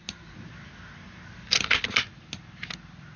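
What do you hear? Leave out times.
Computer mouse and keyboard clicks.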